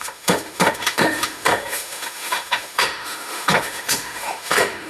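New rear brake rotor of a 2003 Honda CR-V being worked onto its hub and wheel studs, a tight fit that doesn't want to go on: a string of irregular metallic knocks and clanks, several with a brief ring.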